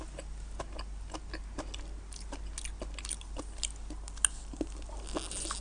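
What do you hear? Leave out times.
Close-miked chewing of a soft sakura chiffon cake with whipped cream: moist mouth sounds and a run of small clicks.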